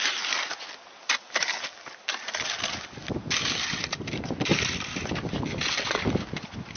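Footsteps crunching in packed snow close to the microphone, a quick irregular series of crunches as someone walks up a snowy trail.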